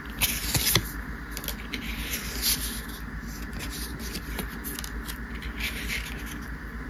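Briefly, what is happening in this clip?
Pokémon trading cards being flipped through by hand, one card slid against and behind the next: soft, scattered swishes and scrapes of card stock, over a faint low hum.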